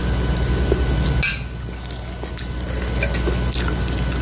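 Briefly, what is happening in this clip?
Close-up eating sounds: a metal spoon clinking against a ceramic soup bowl and plate, with chewing throughout.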